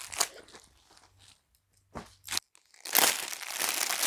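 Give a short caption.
Folded suit fabric and its plastic packaging rustling and crinkling as the pieces are handled and swapped.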